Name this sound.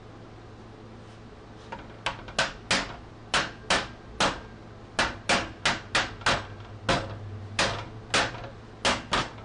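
hammer, drill press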